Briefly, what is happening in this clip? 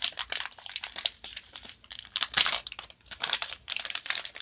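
Shiny plastic toy packaging crinkling and crackling as it is handled and torn open by hand.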